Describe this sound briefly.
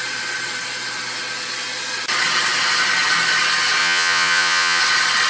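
Sawmill saw machinery running: a steady high whine over hiss.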